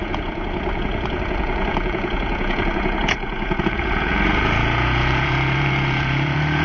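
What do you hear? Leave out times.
Yamaha FZ6's inline-four engine under way, with wind rushing over the helmet-mounted microphone.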